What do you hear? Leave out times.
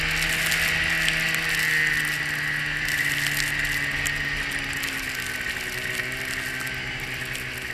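Polaris 550 snowmobile's two-stroke twin engine running under way.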